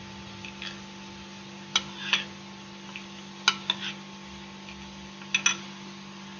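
Spoon stirring and scooping a thick homemade face-mask paste in a bowl, giving a few faint, light clinks and scrapes against the bowl, over a steady low hum.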